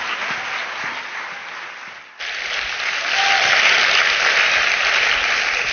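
Audience applauding. The applause breaks off sharply about halfway through, then comes back louder.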